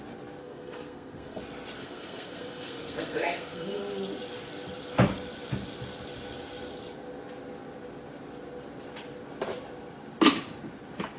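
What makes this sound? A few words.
kitchen tap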